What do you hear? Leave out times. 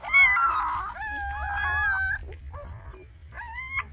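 Newborn puppies, eyes not yet open, crying while being picked up and handled.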